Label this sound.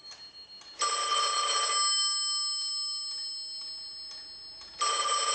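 telephone bell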